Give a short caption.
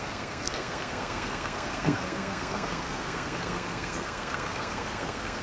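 Steady rushing of a small river's flowing water, with faint distant voices underneath and a few light knocks.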